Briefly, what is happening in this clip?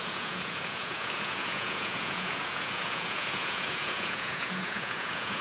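Torrential rain pouring down in a steady dense hiss, with scattered drop hits.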